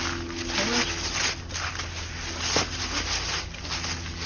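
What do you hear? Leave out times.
Scattered footsteps and rustling in dry leaves as a haltered cow is led and shuffles about.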